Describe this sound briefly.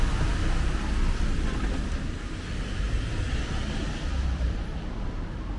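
City street traffic: a motor vehicle's engine running close by with a steady low rumble.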